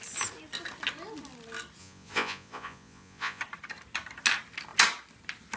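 Hard plastic toy race-car parts and clear plastic bolts clicking and clattering against each other and the tabletop as they are picked up and handled. It comes as a few separate sharp clicks, about a second apart, in the second half.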